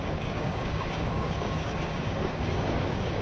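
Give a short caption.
Ducati Monster 600 motorcycle cruising at a steady speed: its air-cooled V-twin engine running under wind and road noise, with no gear changes or revving.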